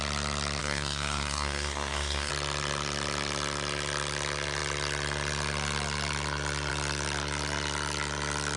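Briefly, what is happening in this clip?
Diesel engines of a Swaraj 855 and a John Deere 5310 tractor running hard under full load, pulling against each other in a tug of war. The engine note holds steady throughout, with no revving up or down.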